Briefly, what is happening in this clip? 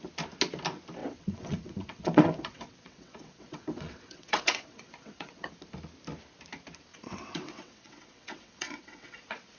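Guitar strings being taken off by hand: irregular light clicks and ticks of string ends and metal hardware being handled, with a few sharper taps.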